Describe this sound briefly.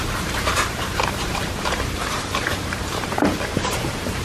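Several cats crunching dry kibble: a patter of small, irregular crunches and clicks, with one sharp click late on.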